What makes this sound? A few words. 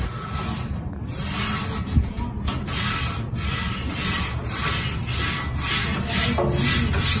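cloth scrubbing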